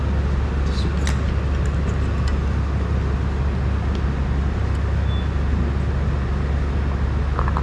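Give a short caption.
A steady low droning hum with an even background noise that does not change.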